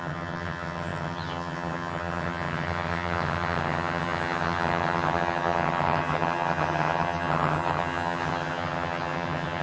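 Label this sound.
freight train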